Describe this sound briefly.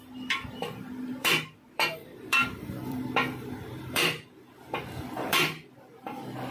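Hammer blows driving a new needle-bearing bush into the swingarm pivot of a Yamaha FZ S: sharp metal-on-metal strikes.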